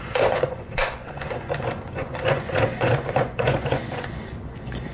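Screwdriver backing a small screw out of a plastic calculator case: two sharp clicks about half a second and a second in, then a run of light ticks and scraping as the screw turns out.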